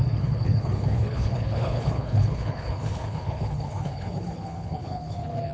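Incheon Subway Line 2 light-metro train slowing into a station: the traction motors' whine falls steadily in pitch as the train brakes, over the low rumble of wheels on rail.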